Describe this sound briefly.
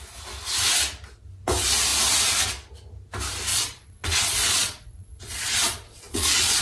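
Grout being spread and pressed into the gaps of a river-rock pebble tile floor.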